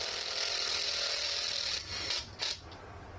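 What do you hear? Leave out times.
Steel lever-and-wheel mechanism of a heavy anvil cart being worked: scattered metal clicks.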